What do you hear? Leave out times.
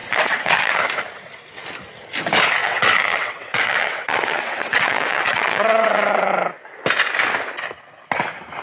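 Beaters calling out in long, drawn-out wordless shouts as they push through cover, over the crackle and snap of dry stalks being trampled and brushed aside.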